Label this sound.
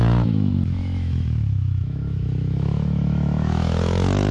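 motorcycle engine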